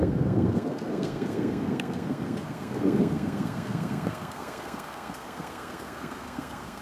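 A horse trotting on sand arena footing, its hoofbeats soft and dull. Low rumbles of wind on the microphone come in the first second and again around three to four seconds in.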